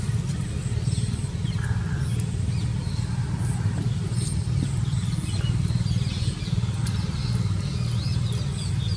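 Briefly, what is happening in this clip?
A steady low hum with scattered bird chirps over it.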